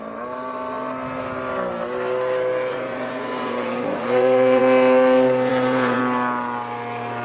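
Model aircraft in flight, its AGM-30 30 cc single-cylinder two-stroke gasoline engine, quieted by a four-chamber Pefa RDL 30 muffler, running in on a break-in flight. A steady propeller drone with two brief dips in pitch, about one and a half and three and a half seconds in, louder after the second dip.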